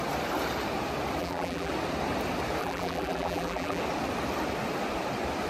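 Steady rushing of a wide, fast-flowing river.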